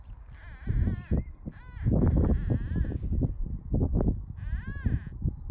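Hands and a red-handled digging trowel breaking up a plug of soil to find a metal-detector target: crumbly rustling and dull knocks of earth, loudest about one and a half seconds in. A few wavering, high-pitched animal-like calls sound over it, about half a second in and again about four and a half seconds in.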